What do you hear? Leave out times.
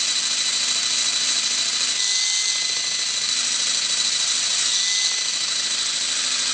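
Power drill spinning a brass wire wheel brush against the rusted steel jaws of a side cutter, scrubbing off the rust.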